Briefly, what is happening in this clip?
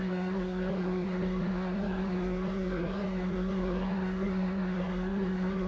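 Microwave oven running with a steady hum.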